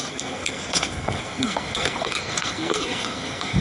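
A few faint, scattered clicks and taps of a spoon against a plastic tub as sauce is spooned onto a plate of sliced vegetables.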